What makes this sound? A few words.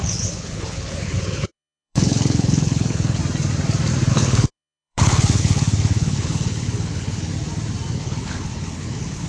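background rumble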